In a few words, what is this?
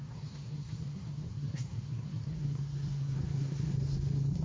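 vehicle engine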